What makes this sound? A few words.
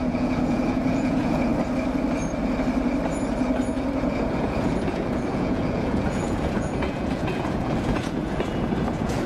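diesel locomotive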